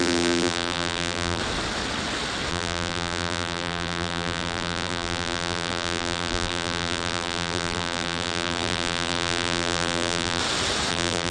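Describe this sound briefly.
Skywalker X-8 flying wing's pusher motor and propeller running at a steady pitch over rushing wind on the onboard camera's microphone.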